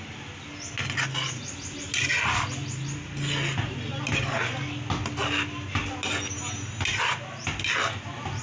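Metal ladle stirring a coconut-milk stew in a wok, knocking and scraping irregularly against the pan, with the loudest clinks about two seconds in and again about seven seconds in.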